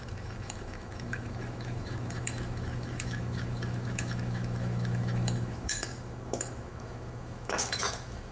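A metal spoon stirring in a small glass bowl, ticking against the glass as sugar is dissolved into citrus seasoning. A few sharper clinks come in the last few seconds, and a low steady hum runs underneath.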